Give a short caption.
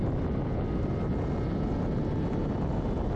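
Piaggio Zip scooter's two-stroke engine, fitted with a 70 cc DR cylinder kit and an Arrow Focus exhaust, running at a steady cruising speed with no revving up or down. Wind noise on the microphone mixes in with the engine.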